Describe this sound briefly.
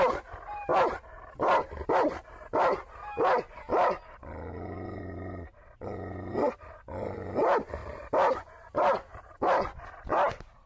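Kangal shepherd dog barking at strangers.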